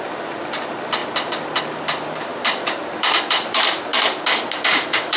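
A wooden stick tapping on tin cans: a few faint ticks at first, then from about halfway sharper, uneven taps about three a second.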